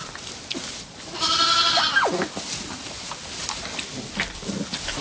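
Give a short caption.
Lambs bleating.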